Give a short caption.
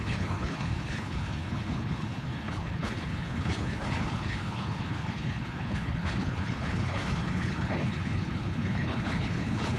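Loaded bogie china-clay hopper wagons of a freight train rolling past: a steady rumble of wheels on rail with occasional clicks over rail joints.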